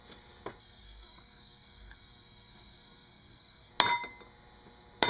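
Two sharp strikes of a bronze-and-steel hatchet head on a coconut shell, about a second apart near the end, each with a brief metallic ring.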